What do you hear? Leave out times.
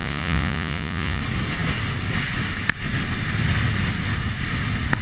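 Heavy storm surf breaking against rocks, with strong wind buffeting the microphone.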